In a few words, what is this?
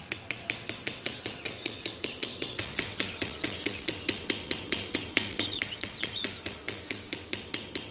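mechanical clicking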